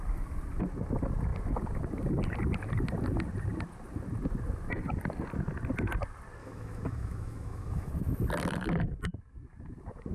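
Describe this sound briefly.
Wind buffeting the camera microphone and water sloshing against a small boat while a fish is fought on a bent rod, with scattered knocks and clicks throughout.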